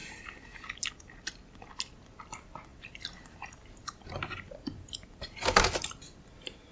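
Close, faint chewing of a mouthful of soft microwaved penne in tomato sauce, with small wet mouth clicks and a sharper click about five and a half seconds in.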